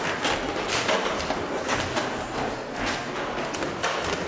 R. Luís de Camões, Rio de Janeiro, Brazil - Centro Municipal de Artes Hélio Oiticica
Festival Multiplicidade - Chegada ao Happening.
Rio de Janeiro, Brasil